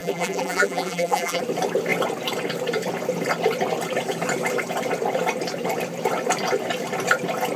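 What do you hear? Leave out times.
Aquarium water circulating: a steady trickle and bubbling with a fine, continuous crackle.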